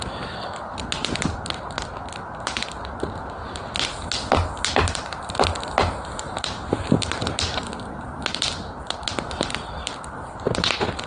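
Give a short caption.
Small wood campfire crackling.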